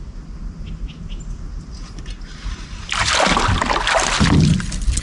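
A small hooked bass thrashing and splashing at the water's surface while being reeled in, a burst of splashing starting about three seconds in with its loudest splash a second or so later.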